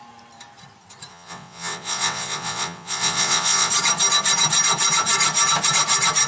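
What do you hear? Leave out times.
Hand hacksaw cutting through a cast aluminium casting clamped in a vise, with fast back-and-forth rasping strokes and a ringing blade.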